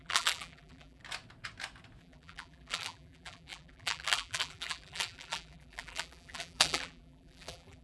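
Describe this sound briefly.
3x3 Rubik's Cube turned one-handed at speed: bursts of rapid plastic clicking from the layer turns, broken by short pauses.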